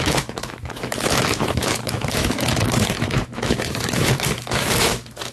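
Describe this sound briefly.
Thin clear plastic packaging bag crinkling and rustling irregularly as it is opened and handled, with a few brief pauses.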